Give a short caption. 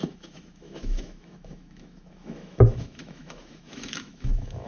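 Hands stripping the fabric cover off a Recaro seat headrest's foam: irregular rustling and crinkling with scattered knocks and clicks.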